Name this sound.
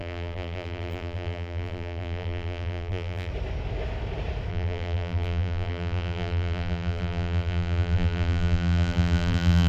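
train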